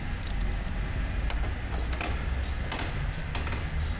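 Scattered light metallic clicks and clinks of hand tools and bolts being worked under a car's dashboard, over a low steady hum.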